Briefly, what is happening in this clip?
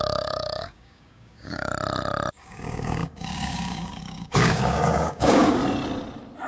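A large animal's deep calls: one long call.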